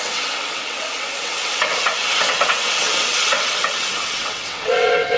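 Gas cutting torch hissing steadily as it cuts through the steel of a scrapped steam locomotive's boiler, with sharp crackles and pops from about one and a half seconds in. Near the end a multi-note steam locomotive whistle gives two short toots.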